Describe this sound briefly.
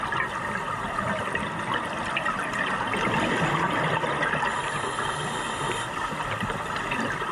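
Scuba diver's regulator breathing underwater.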